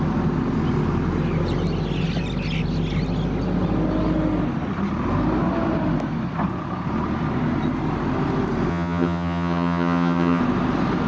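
JCB backhoe loader's diesel engine running loud and steady close by as the machine works through brush.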